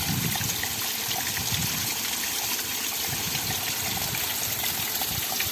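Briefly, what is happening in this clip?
Small river waterfall trickling and splashing steadily over moss and roots onto stones.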